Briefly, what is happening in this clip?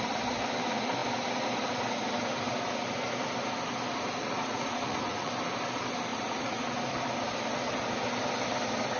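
Metal-turning lathe running steadily under power: a continuous machine hum at even speed, with no starts, stops or changes.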